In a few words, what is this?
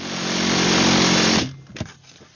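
impact gun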